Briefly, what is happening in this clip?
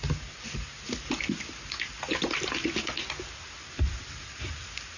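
Small craft items being handled on a cutting mat: a run of light clicks and rattles.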